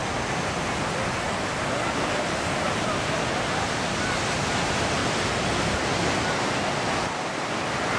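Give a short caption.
Steady rush of ocean surf breaking on the beach, mixed with wind.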